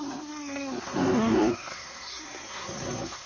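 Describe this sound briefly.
Rhinoceros calling.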